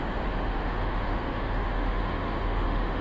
Dresden Hauptbahnhof: Germany - waiting for IC from Prague
station ambience from elevated track 17, IC/ICE trains arrive and depart here. my train is 45min late.